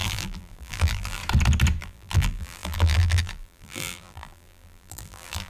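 Typing on a computer keyboard: quick runs of keystrokes for the first few seconds, then it falls mostly quiet, with one sharp click at the very end.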